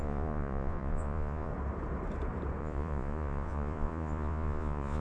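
Steady low outdoor background rumble, with a few faint sharp clicks near the end as a blue tit flies in to the sunflower seeds on the feeder stump.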